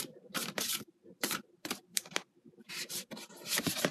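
A tarot deck being shuffled by hand: a series of short, irregular swishes as the cards slide against each other, with a longer one near the end.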